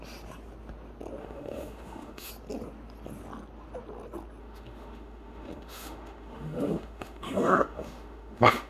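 Pug dog growling and grumbling in play while mouthing a person's finger. Two louder growls come near the end, then one short sharp bark.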